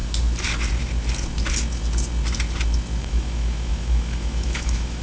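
Computer keyboard keys tapping irregularly as text is typed, over a low steady hum.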